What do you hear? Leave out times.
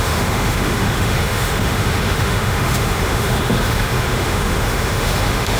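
Honeybees buzzing steadily around a hive raised on a hive lift.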